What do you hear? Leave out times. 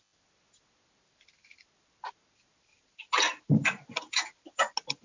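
Handling noise from the device filming the call: a few faint clicks.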